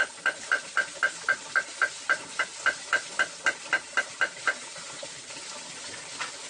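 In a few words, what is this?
bowl and utensil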